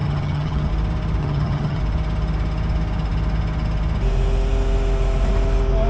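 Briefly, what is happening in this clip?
A geothermal drilling rig's engine running steadily with a low drone and a constant whine.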